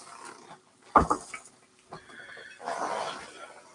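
A single short, sharp knock about a second in, then a softer breathy noise near the end, over a faint steady hum.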